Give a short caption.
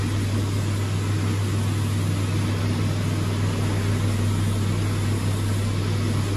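A steady low machine hum over constant background noise, unchanging throughout, with no starts, stops or clicks.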